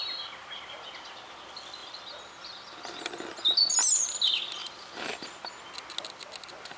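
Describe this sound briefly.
European robin singing.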